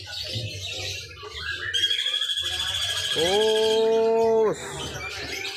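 A caged songbird gives one very long, high trill lasting about two seconds, starting about one and a half seconds in. A lower, steady held tone joins near its end for about a second and a half.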